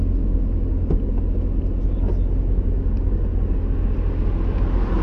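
Steady low rumble of an idling vehicle engine, with a few faint clicks, and a rustling noise that swells near the end.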